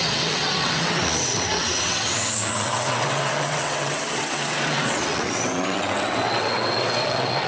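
Two diesel semi trucks drag racing at full throttle. A high turbo whine climbs, drops sharply about four and a half seconds in, then climbs again, while the deep engine note steps with the gear changes.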